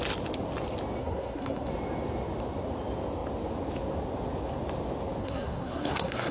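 Small clicks and rustles of pocket-sized kit items and clothing being handled, a few near the start and more near the end, over a steady low background rumble.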